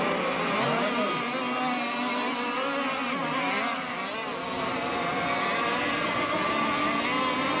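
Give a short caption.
Engines of several radio-controlled racing catamarans running at high revs together, their pitches wavering up and down as the boats race and turn.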